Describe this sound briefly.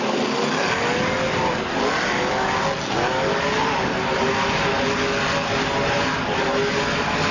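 A monster truck's engine revving hard and holding at high revs while the truck spins donuts, with tyre noise underneath.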